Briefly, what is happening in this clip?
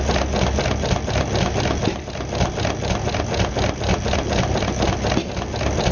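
McCormick-Deering Model M 1 1/2 HP single-cylinder hit-and-miss stationary engine running and ticking away.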